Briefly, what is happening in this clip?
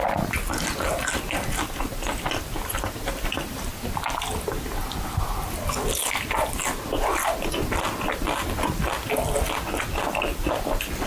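Close-miked eating sounds: chewing and biting through jajangmyeon noodles and crispy kkanpunggi (fried chicken in spicy sauce), with many small crunches and wet mouth clicks.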